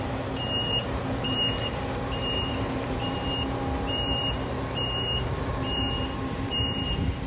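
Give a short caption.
Claas Lexion combine harvester manoeuvring in reverse: its engine running with a steady hum while its reversing alarm beeps steadily and repeatedly.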